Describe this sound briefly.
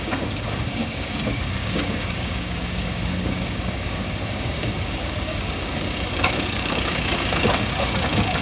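Backhoe loader's diesel engine working hard alongside a tractor engine as the loader pushes a stuck tractor and trolley.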